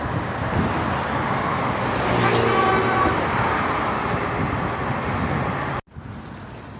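Steady outdoor rushing noise with an irregular low rumble, and a brief pitched tone about two and a half seconds in. It cuts off abruptly about six seconds in, and a quieter background follows.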